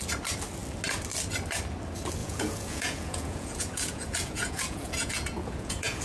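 A kitchen knife scraping and chipping the hard rind off a sugar cane stalk: a string of sharp, uneven clicks and scrapes, about ten in all.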